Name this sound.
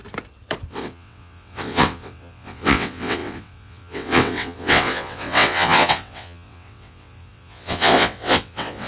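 plastic case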